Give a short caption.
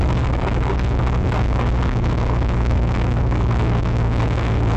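Autocross car's engine heard from inside the cabin, very loud and held at steady revs, with a rough rush of noise over it.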